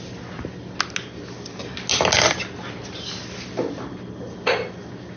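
Plastic pouch of vacuum-packed cooked beets handled on a plastic cutting board: a couple of light clicks, a short crinkle about one and a half seconds in and another near the end.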